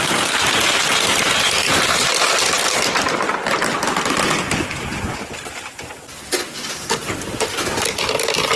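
Billiard balls rolling and clacking along a rain-gutter marble run with water flowing, a dense rattle of clicks over a rush of noise. It thins out about five and a half seconds in, leaving scattered clacks near the end.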